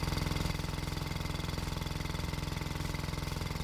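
Farymann marine diesel engine running on a test stand, a loud, steady, rapid clatter of firing strokes that comes in suddenly at the start, with cooling water spraying out of its wet exhaust. The engine is running well on its first test runs.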